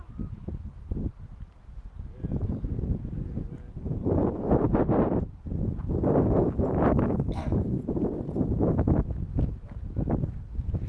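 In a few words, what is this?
wind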